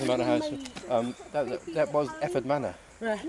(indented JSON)
{
  "title": "Walk Three: Efford Manor House",
  "date": "2010-10-04 16:34:00",
  "latitude": "50.39",
  "longitude": "-4.11",
  "altitude": "72",
  "timezone": "Europe/London"
}